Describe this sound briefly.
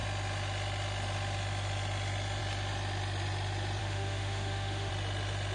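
Mini skid steer's engine running steadily, powering a hydraulic auger drilling into soil.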